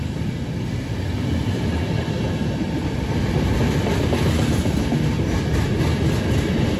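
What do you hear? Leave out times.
Intercity Notte passenger train hauled by E464 electric locomotives passing through the station at speed: a steady, loud rumble of wheels on rails.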